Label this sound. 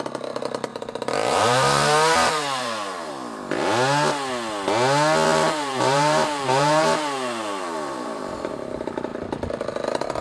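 chainsaw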